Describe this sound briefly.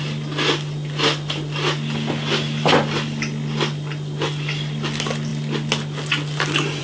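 A person crunching and chewing crunchy baked cheese biscuit sticks with the mouth, a run of irregular crisp crunches. A faint steady low hum runs underneath.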